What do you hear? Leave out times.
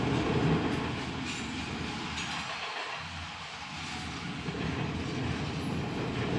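Freight stack train's cars rolling past steadily, steel wheels on rail with clickety-clack over the joints.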